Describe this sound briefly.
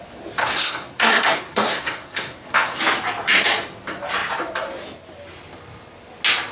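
Cordless drill/driver unscrewing the fasteners that hold an old table-saw fence guide rail.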